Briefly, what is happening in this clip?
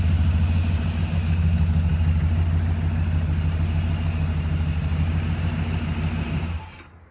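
1978 Chevrolet Corvette C3's V8, fitted with a FiTech EFI conversion and side-exit exhaust pipes, idling steadily with a deep, even hum.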